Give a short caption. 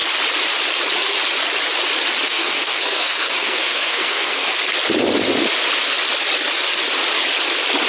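Shallow rocky stream rushing steadily over stones and small rapids.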